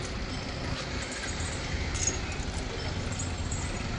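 Steady road traffic noise: a low, even rumble of passing vehicles.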